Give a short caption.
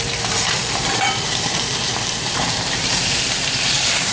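Thick 200 g burger patties sizzling on a hot grill.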